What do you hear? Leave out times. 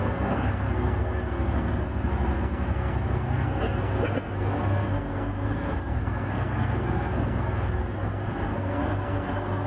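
Class 185 diesel multiple units' underfloor diesel engines running with a steady, loud drone as one unit creeps in to couple.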